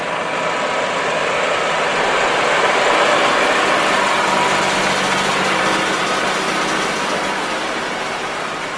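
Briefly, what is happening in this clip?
Volvo lorry's diesel engine pulling past with a laden low-loader trailer, its sound swelling as it nears and fading away.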